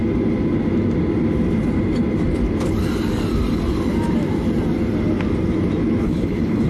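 Cabin noise inside a Boeing 737-800 taxiing after landing: a steady low rumble from the CFM56 engines at taxi idle and the cabin air, with a faint steady high whine over it.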